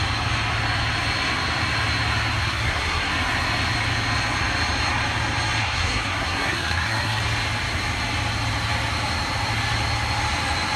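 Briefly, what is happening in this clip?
Steady low rumble and rushing noise on the deck of a river cruise ship underway: engine drone mixed with wind and water.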